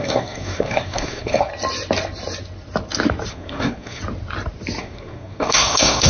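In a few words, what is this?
gas burner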